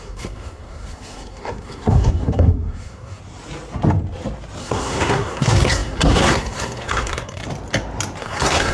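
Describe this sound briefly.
Footsteps crunching and scuffing over rubble and broken debris on a floor, with irregular knocks and scrapes.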